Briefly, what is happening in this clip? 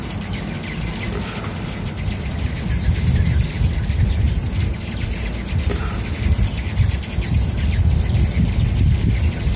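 A crowd of hummingbirds at a feeder, a constant high, squeaky chittering of many birds' calls over a low rumble.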